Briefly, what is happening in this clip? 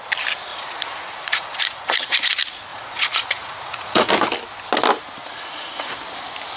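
A scattered series of sharp clicks and knocks, well below the level of a shot.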